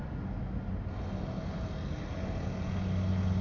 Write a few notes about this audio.
Workers on a roof in a little street. Recorded from 2nd floor with H4…